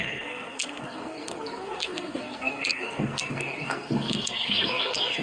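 Small birds chirping with short falling whistles, and a few sharp clicks as miniature clay bricks are set down in a toy trailer's metal-lined bed.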